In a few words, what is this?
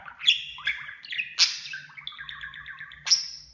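budgerigar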